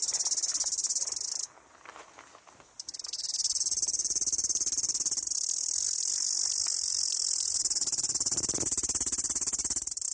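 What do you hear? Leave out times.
Male cicada singing its mating call: a loud, continuous high-pitched buzz with a fine rapid pulse.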